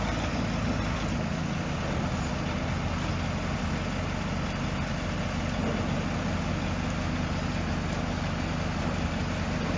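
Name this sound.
truck engine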